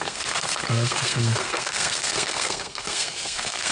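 Paper rustling and crinkling in irregular bursts as old letters and envelopes are handled and unfolded.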